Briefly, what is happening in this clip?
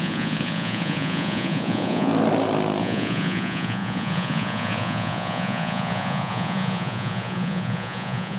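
Homemade track sled's small engine running steadily as the sled is driven around a snowy test track.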